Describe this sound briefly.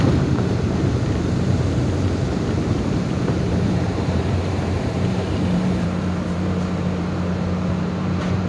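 Commuter train rolling into a station and coming to a stand.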